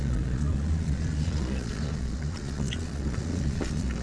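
A car driving slowly, heard from inside: a steady low road and engine rumble.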